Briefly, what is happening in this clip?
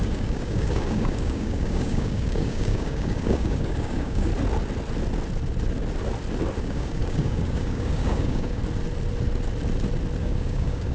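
Honda PCX scooter riding at speed in rain and a strong crosswind: wind rushing and buffeting over the microphone, with a steady hum from the scooter underneath.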